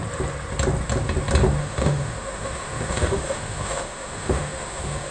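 Wooden spatula stirring and scraping masala in an aluminium pot, with irregular light clicks of the spatula against the pot over the masala frying with a faint sizzle.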